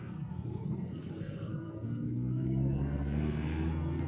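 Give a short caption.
Motor vehicles passing close by on a road.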